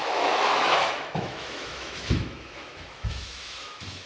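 Plastering trowel scraping across a freshly sponge-floated plaster wall, a long rasping sweep in the first second or so, followed by a few soft knocks.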